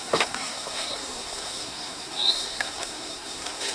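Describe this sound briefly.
Forest ambience of insects: a run of short repeated chirps.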